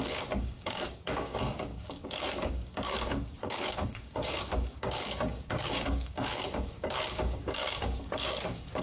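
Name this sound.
ratchet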